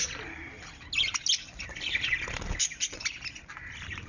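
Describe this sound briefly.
A cage of budgerigars chirping together, a dense run of quick high chirps.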